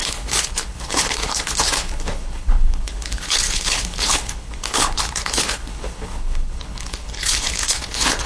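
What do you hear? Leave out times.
Foil trading-card pack wrappers crinkling and tearing as they are opened by hand, in irregular bursts.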